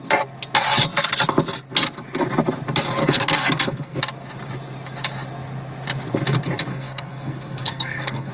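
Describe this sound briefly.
Irregular scraping, rubbing and knocking as tools and materials are handled inside a cramped under-sink kitchen cabinet, with a tape measure in use, in clusters over a steady low hum.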